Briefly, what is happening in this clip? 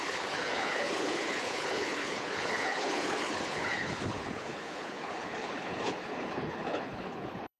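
JR Kobe Line electric trains running past the platform at speed: a steady rush of wheels on the rails.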